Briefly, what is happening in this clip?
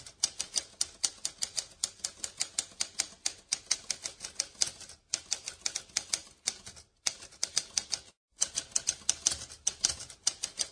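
Typewriter keys being struck in a rapid run of sharp clacks, broken by a few brief pauses.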